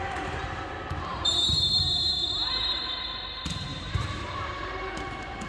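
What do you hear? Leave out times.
Volleyball game sounds in a large sports hall: repeated ball hits and thuds, with players shouting and calling.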